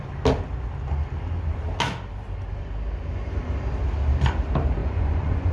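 Five short knocks and clinks of kitchen utensils and cookware over a steady low hum.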